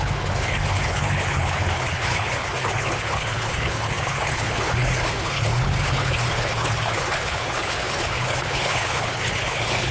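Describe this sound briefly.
Shallow creek trickling and running over rocks, steady throughout, with the low engine of an off-road 4x4 crawling slowly in the background, rising briefly now and then as it takes the throttle over obstacles.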